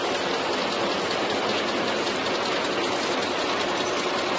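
Automatic chewing gum wrapping machine running at speed: a loud, steady, dense mechanical rattle with no pauses.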